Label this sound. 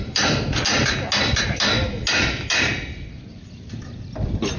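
hammer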